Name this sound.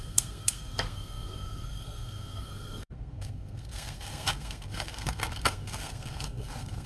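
food handling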